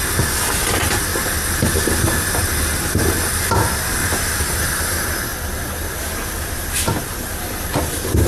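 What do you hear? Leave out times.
Wooden spoon stirring a thick sesame and hazelnut paste in an aluminium pot.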